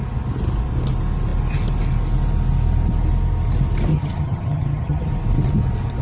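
Car cabin noise while driving: a steady low rumble of the engine and tyres heard from inside the car.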